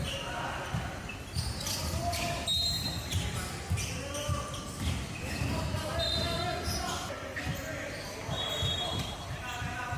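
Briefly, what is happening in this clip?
Basketball game on a hardwood court in a large echoing hall: the ball knocking on the floor as it is dribbled, several short high sneaker squeaks, and the shouting and chatter of players and spectators.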